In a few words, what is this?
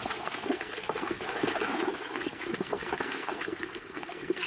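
water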